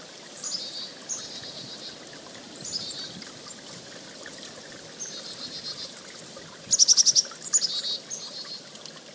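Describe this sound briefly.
A creek running steadily, with a chickadee calling over it.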